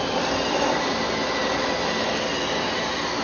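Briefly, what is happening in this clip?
iRobot Roomba 692 robot vacuum running on carpet: a steady whir of its motor and brushes with a faint whine, and a few brief knocks.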